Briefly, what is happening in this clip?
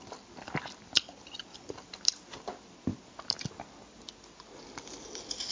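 A person biting into and chewing a peeled whole citrus fruit close to the microphone.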